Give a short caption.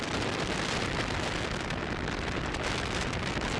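Steady wind rush on the microphone of a motorcycle rider moving at road speed, over the hum of the BMW's engine and tyres on the road.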